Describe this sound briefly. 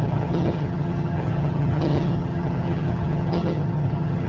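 HB-E210 series hybrid diesel railcar running along the line, heard from the cab, its wheels clicking over rail joints.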